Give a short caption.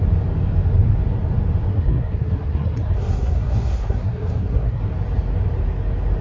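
Steady low rumble of a car's engine and road noise heard from inside the cabin.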